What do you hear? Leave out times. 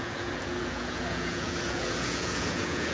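A motor vehicle's engine running with a steady hum and growing louder as it approaches.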